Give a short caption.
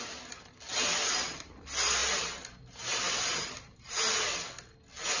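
Carriage of a Brother domestic knitting machine pushed back and forth across the needle bed, knitting row after row.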